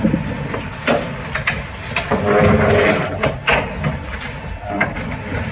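Knocks and scrapes of chairs and table handling as several people stand up from a long table, with a faint murmur of voices, busiest about half-way through.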